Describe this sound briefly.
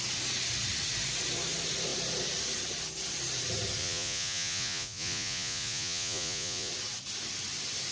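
Gravity-feed compressed-air spray gun spraying clear coat onto a car body panel.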